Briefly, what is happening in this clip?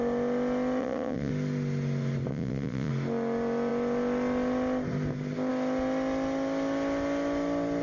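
Volkswagen Golf Mk4 2.3-litre VR5 20-valve five-cylinder engine on a drive. Its pitch climbs and falls as the car speeds up and slows, stepping down sharply at several gear changes.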